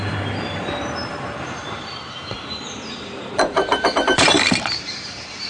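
Glass shattering: a quick run of ringing clinks from about three seconds in, then one loud breaking crash that rings out and fades. Before it there is a soft steady background with faint bird chirps.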